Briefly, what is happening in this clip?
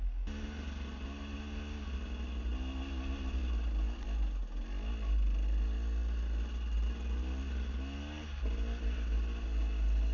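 KTM 250 EXC two-stroke enduro motorcycle being ridden on a dirt trail, its engine note rising and falling with the throttle, under a heavy low wind rumble on the microphone. One sharp knock late on.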